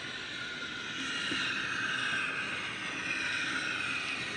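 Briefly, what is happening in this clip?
Dapol GWR Large Prairie model locomotive running with its LokSound DCC sound decoder playing steam-locomotive sound through its small smokebox speaker, mixed with the model's running noise on the track. The sound is high-pitched and grows steadily louder as the loco approaches.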